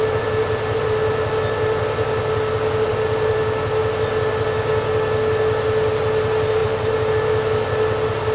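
SRT CDA5B1 diesel-electric locomotive idling while standing: a steady low engine hum with a constant high whine over it.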